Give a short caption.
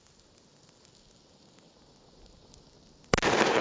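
Pyro Union P1 Schallerzeuger firecracker: its fuse fizzes faintly with a couple of small crackles.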